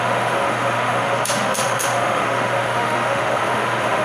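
Milling machine running steadily with a low hum while machining a steel hinge. Three sharp clicks come in quick succession about one and a half seconds in.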